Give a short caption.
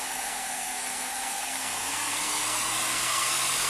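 Stock 2010 Ram 1500's naturally aspirated 5.7-litre HEMI V8 with stock exhaust making a full-throttle pull on a chassis dyno, the engine heat-soaked from two earlier passes.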